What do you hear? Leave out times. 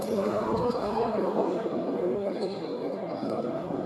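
A pelota ball being struck and bouncing off the walls and floor of an indoor court.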